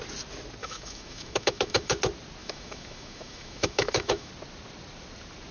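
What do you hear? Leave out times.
Metal tools and small steel parts clinking and tapping in short clusters of sharp knocks, as workpieces are handled and set in a milling-machine vise.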